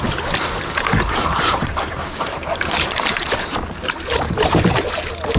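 Noises of a plastic kayak afloat during a fish fight: water sloshing, wind on the microphone, and many small clicks and knocks of gear and hands, with low bumps against the hull, the loudest about four and a half seconds in and again just before the end.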